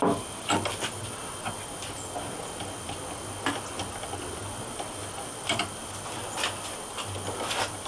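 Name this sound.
bench vise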